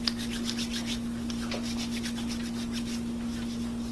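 Hands rubbing together with alcohol-based hand rub: a rapid run of dry swishing strokes that thins out about halfway through.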